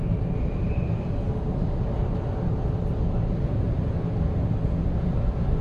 Taoyuan Station, Taoyuan City 桃園區 - At the train station platform
At the train station platform, The train arrives, Into the train compartment, next to the air conditioning noise